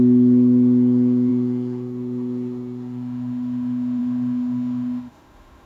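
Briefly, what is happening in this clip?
A single low, sustained pedal steel guitar note, autosampled from a VST plugin and played back from an Akai MPC Live II. Its higher overtones die away first.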